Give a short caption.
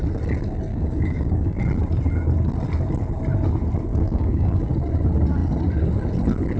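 Boeing 777's landing roll heard from inside the cabin: a loud, steady rumble of engines and wheels on the runway just after touchdown.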